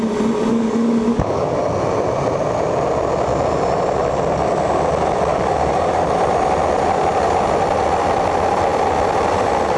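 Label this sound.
gas turbine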